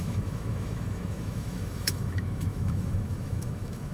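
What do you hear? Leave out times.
Car driving on a winding road, heard from inside the cabin: a steady low rumble of engine and tyres.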